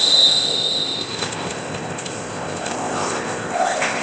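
A whistle blows one long, steady, high note for nearly two seconds, over the shouting and chatter of people in the hall.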